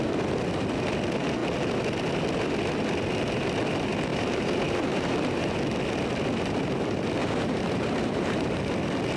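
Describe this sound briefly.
Steady running noise of a vehicle cruising along a road, engine and road rush holding even with no change in speed.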